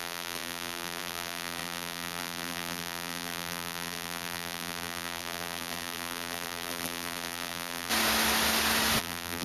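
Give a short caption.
Steady rain falling during a thunderstorm.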